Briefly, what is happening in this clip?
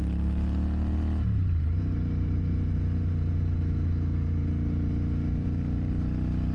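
Motorcycle engine heard from the rider's seat over steady wind rush.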